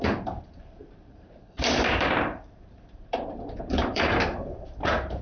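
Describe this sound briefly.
Table football in play: the hard ball struck by the plastic player figures and banging off the table walls, with the steel rods knocking against their stops, in an irregular string of sharp knocks and thunks with short pauses between rallies.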